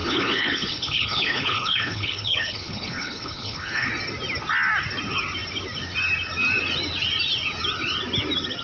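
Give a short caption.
Small birds chirping and calling faintly and continuously in short quick twittering notes.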